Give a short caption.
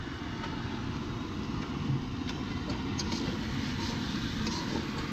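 Fishing boat's engine running steadily, with several light clinks of a metal spatula against the cooking pot.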